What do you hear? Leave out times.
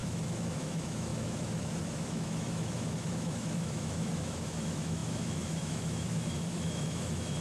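Boeing B-29 Superfortress's four Wright R-3350 radial piston engines and propellers droning steadily in cruise flight, heard from inside the cockpit. A thin high whine comes and goes above the drone.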